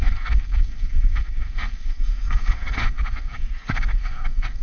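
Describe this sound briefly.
Bicycle riding along a rough, muddy dirt trail: wind buffeting the camera's microphone as a steady low rumble, with frequent irregular knocks and rattles from the bike jolting over the bumps.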